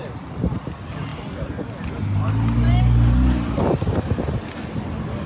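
A car engine passing close by, swelling for about a second and a half in the middle and then fading, over the murmur of voices in the lot.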